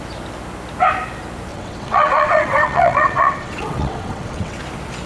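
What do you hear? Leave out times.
A dog barking.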